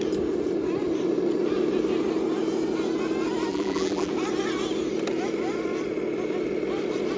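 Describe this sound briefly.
Radio-controlled 1/14-scale tipper truck driving loaded up a dirt slope, its drive giving a steady pitched drone that wavers a little in pitch.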